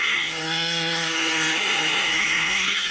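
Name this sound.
chainsaw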